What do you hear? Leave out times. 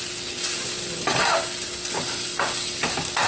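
Wooden spoon scraping and pushing scrambled eggs around a hot nonstick skillet, with irregular strokes and light knocks against the pan over a soft sizzle as the eggs set.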